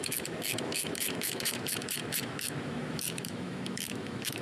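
Hand ratchet driver clicking as it turns a throttle position sensor mounting screw into the throttle body. The clicks come in short runs, a few a second, with brief pauses between strokes.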